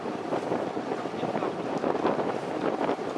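Steady rushing noise of a boat under way on a river, with wind buffeting the microphone.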